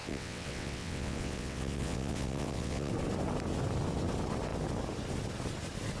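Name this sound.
wind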